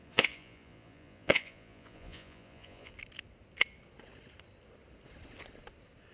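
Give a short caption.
Sharp cracks of airsoft guns firing.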